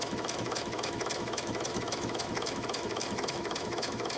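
Sewing machine running steadily, stitching through cork fabric and zipper tape, with a fast, even run of needle clicks.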